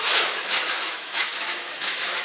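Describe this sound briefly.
Freight cars of a manifest train, covered hoppers and centerbeam flatcars, rolling past with their wheels clacking on the rails.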